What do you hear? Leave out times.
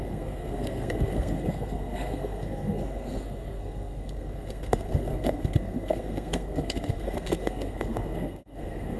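Wind buffeting a GoPro microphone in a steady low rumble, over which small sharp clicks and taps come and go, the sounds of the jig's hook and hardware being worked free of a freshly landed Atlantic bonito's mouth.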